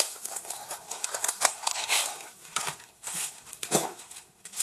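Sportsclix booster packs and plastic figures being handled and unwrapped: a quick, irregular run of sharp clicks and packaging crinkles.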